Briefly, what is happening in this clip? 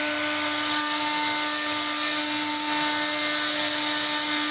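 CNC router spindle running at a steady pitch as its carving bit cuts relief patterns into a wooden panel, with a steady hiss of the bit cutting wood.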